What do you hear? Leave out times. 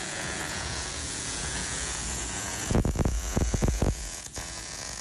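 Welding on a 1965 Cobra axle: a steady hiss.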